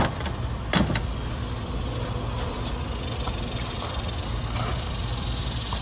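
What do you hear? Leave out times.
Found items set down on a hard surface: a few light clicks.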